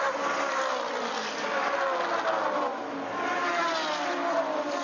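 Historic touring race cars passing at speed, their engine notes falling in pitch as they go by. A second car's engine sweeps past and down in pitch about three seconds in.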